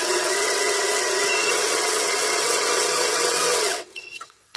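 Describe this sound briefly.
Electric drive motors and gearboxes of radio-controlled model trucks whining under load as they strain through mud.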